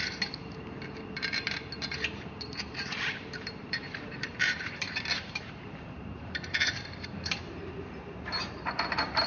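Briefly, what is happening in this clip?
Small metal engine parts clinking and tapping against each other and the cylinder head of a Thermo King engine as they are handled during an overhaul. The clicks come irregularly.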